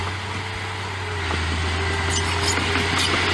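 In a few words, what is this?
machine engine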